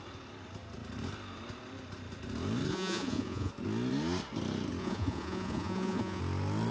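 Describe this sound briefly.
Enduro dirt bike engines revving hard and easing off under load on steep climbs, in repeated rising and falling surges.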